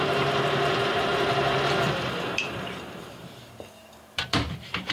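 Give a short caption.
Metal lathe running steadily with a gear whine.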